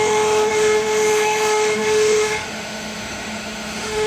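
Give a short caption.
CNC router spindle with its bit cutting through MDF: a loud, steady high whine over cutting noise.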